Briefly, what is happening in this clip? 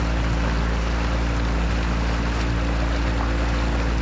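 Motorboat engine running steadily under way: a constant low drone made of several steady tones, over a rush of water along the hull.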